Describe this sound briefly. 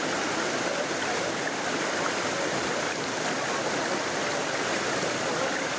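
Spring-fed stream rushing steadily over rocks in a small whitewater cascade.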